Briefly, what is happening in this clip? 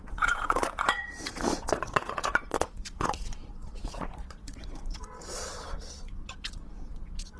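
A person chewing and crunching food close to a clip-on collar microphone, with irregular bites and wet mouth sounds.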